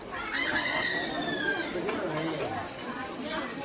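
A rooster crowing once: one long, high call that slides slowly down in pitch, over the chatter of people talking.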